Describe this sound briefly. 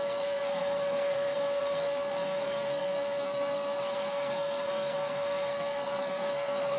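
Vacuum cleaner running steadily through a hose with a brush nozzle, giving a constant high whine over a rushing hiss.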